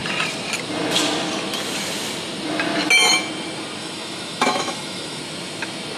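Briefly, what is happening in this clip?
Steel slitter blades and spacer rings clinking and ringing against each other and the arbor shaft as they are handled by hand on a slitting machine. The sharp metal knocks are scattered.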